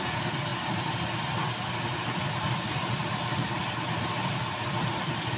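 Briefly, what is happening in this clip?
Steady hiss and hum of chicken cooking over lit gas burners on a stovetop.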